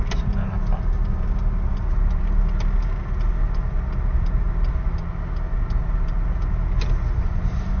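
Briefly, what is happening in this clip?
Car interior: a steady low drone of engine and tyres while driving.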